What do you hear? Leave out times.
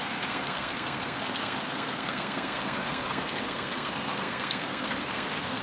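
Heavy rain mixed with pea-sized hail: a steady rush of downpour with many small, sharp clicks of hailstones striking.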